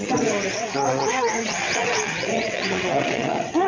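Voices with wavering pitch, and a bird calling a quick run of about nine short falling chirps, about six a second, starting about a second in.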